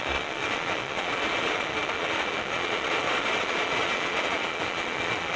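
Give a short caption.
Aircraft engines running in a steady rush of noise with a thin high whine held throughout.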